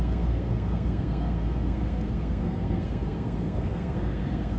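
Steady cabin noise of an Airbus A321 in flight, heard from a window seat over the wing: a loud, deep rumble of the jet engines and rushing airflow.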